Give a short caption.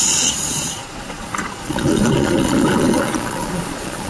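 Scuba diver breathing through a regulator, heard from inside the camera's underwater housing.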